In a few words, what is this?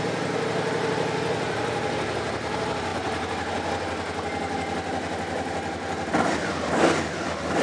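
motorcycle engine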